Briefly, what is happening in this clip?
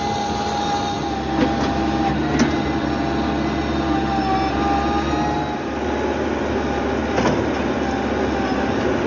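JCB 3DX backhoe loader's diesel engine working under load, with a steady whine over the engine note while it digs soil.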